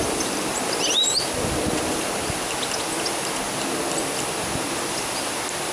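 European goldfinch giving one brief call of a few quick gliding high notes about half a second in, over faint steady background hiss.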